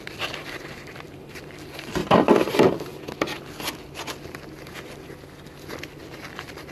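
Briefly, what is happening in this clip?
Close handling noises.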